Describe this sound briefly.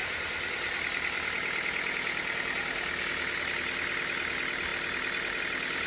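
Band sawmill running steadily as its blade saws lengthwise through a large mahogany log, a loud, constant machine drone with a high steady whine over it.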